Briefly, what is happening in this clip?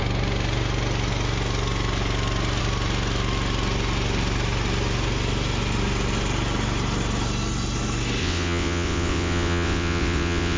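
Woodland Mills HM126 bandsaw mill running under load, its 14 hp engine running steadily as the band blade saws a cedar log into a board.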